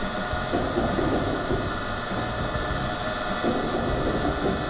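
Tokuju V-type blender running, its stainless V-shaped vessel turning on the drive: a steady mechanical hum with a constant high whine, and a rougher swell that comes back about every three seconds.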